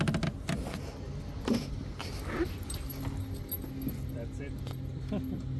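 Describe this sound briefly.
Lamborghini Aventador SV scissor door pulled down by its strap and shut: a quick run of light clicks.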